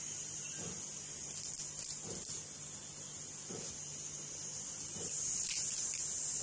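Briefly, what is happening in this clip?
Fresh herb leaves being plucked off their stems by hand.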